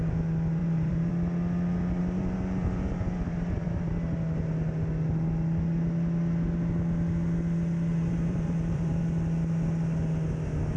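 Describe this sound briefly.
Snowmobile engine running steadily at cruising speed, heard from on board the sled.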